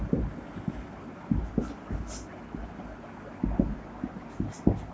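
Marker pen writing on a whiteboard: irregular soft knocks of the pen tip and board, with a few short scratchy strokes of the felt tip.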